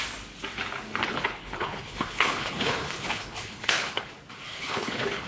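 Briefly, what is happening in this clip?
Sheets of paper rustling as they are handled and shuffled, in irregular short crackles.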